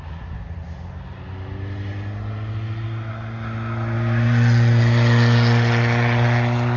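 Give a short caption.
Nissan 300ZX Twin Turbo's twin-turbo V6 accelerating hard on track.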